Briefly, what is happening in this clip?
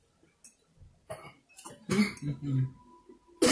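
A person coughing a few times.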